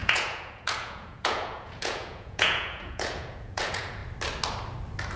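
Several people clapping their hands together in a steady beat, about two claps a second. Each clap echoes in a large, empty theater.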